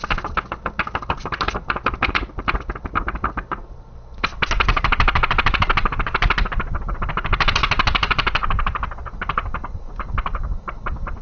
Sound effects > Objects / House appliances
Comedic wobbling. Anime.